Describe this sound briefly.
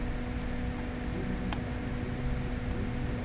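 Computer mouse buttons clicking now and then, about a dozen sharp clicks, some in quick pairs, over a faint steady hum.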